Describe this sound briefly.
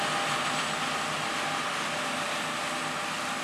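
Several John Deere class 9 combines harvesting wheat: the steady drone and whine of their engines and threshing machinery, fading gradually.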